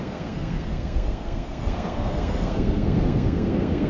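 Strong onshore wind buffeting the microphone over ocean surf breaking on a sandy beach, a steady rushing noise with low gusty rumbles.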